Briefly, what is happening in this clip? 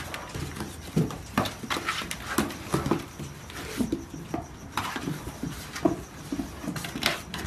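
Whippet puppies scrabbling in and against a cardboard box: irregular knocks, scrapes and rustles of paws and claws on cardboard and brick.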